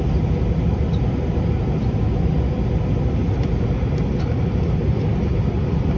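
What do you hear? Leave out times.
Steady roar of an airliner's jet engines and rushing air, heard inside the cabin beside the wing during the climb after takeoff. It is mostly a deep, even rumble with a faint steady hum above it.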